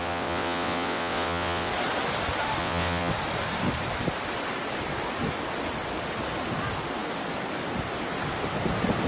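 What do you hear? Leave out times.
Ocean surf breaking and washing up the beach.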